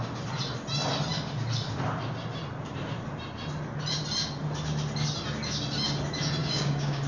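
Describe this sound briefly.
Male Eurasian siskin singing.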